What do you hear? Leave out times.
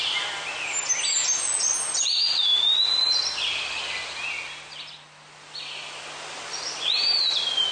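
Wild birds calling and singing.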